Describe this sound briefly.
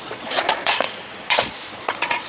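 A plastic wheeled trash can being knocked over onto a concrete sidewalk.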